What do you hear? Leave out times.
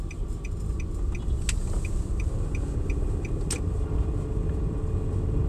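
Car cabin noise while driving: a steady low rumble of engine and tyres on the road.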